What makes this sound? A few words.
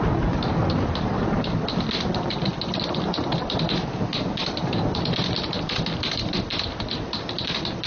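keyboard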